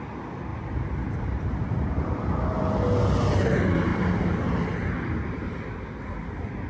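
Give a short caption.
Road traffic going by.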